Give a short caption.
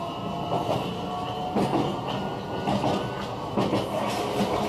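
JR West 125 series single-car electric train running, heard from inside the car: a steady motor hum with wheels clacking over rail joints.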